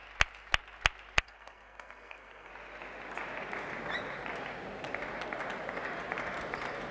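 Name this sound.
crowd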